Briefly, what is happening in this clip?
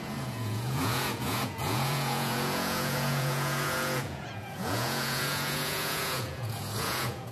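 Monster truck engine, loud, revving up and down repeatedly as the throttle is blipped and released several times.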